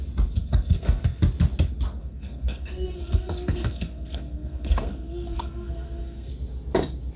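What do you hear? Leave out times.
Cat chattering at birds: quick runs of sharp clicks in bursts.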